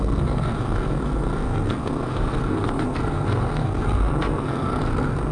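Steady low rumble of a moving car's engine and road noise, picked up by a dashcam inside the cabin, with a few faint clicks.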